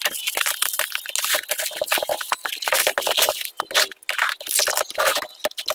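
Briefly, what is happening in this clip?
Plastic packaging wrap crinkling and tearing as it is cut open with a utility knife, in irregular crackling bursts.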